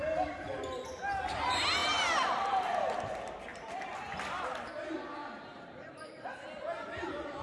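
Basketball game sounds echoing in a gymnasium: a ball bouncing on the hardwood court amid the general noise of play. A loud voice calls out about two seconds in.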